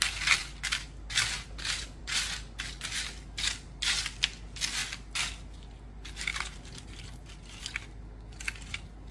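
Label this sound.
fried fish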